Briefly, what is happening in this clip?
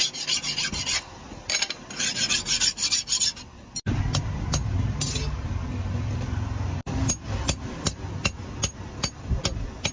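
A steel cleaver blade being filed by hand, a series of scratchy rasping strokes.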